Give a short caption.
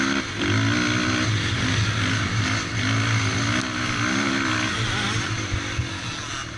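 Racing quad's engine heard from on board, revving up and down with the throttle as it is ridden around a dirt motocross track.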